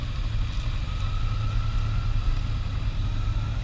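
Kawasaki motorcycle engine idling steadily, a low even rumble picked up by the rider's helmet camera.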